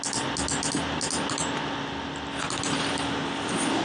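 Typing on a computer keyboard: a quick run of about a dozen keystrokes, then a few more taps a little past halfway.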